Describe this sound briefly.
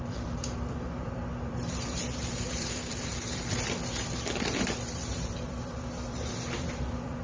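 Water running from a kitchen tap.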